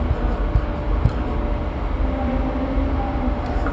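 Steady background hiss and low hum of room tone, with a few faint clicks in the first second or so.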